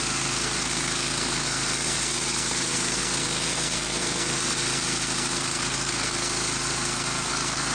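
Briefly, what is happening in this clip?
Honda GX390 gas engine of a 4200 PSI pressure washer running steadily, with the steady hiss of high-pressure water spraying from a 20-inch surface cleaner working on concrete.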